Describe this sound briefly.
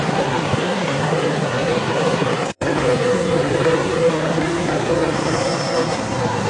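Caterpillar D343 turbocharged six-cylinder diesel engine of a 250 kW generator set running steadily and loud.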